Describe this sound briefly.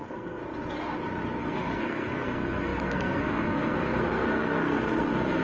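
Two puppies play-fighting, with scattered short yips, squeals and scuffles.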